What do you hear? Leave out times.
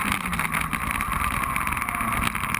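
Race car engine heard from an onboard camera at speed, its note rising and falling as it brakes for corners and accelerates out, with wind and tyre noise on the microphone.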